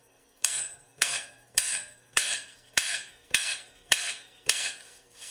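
Bronze hammer striking a headset top race holder to drive it into the head tube of a 1970 Schwinn bicycle frame: a light tap, then about nine sharp metallic blows at a steady pace of a bit under two a second, each with a short ring, the last one softer.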